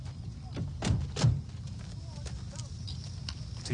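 Steady low background rumble with a few sharp knocks: one at the start, two about a second and one and a half seconds in, then fainter clicks.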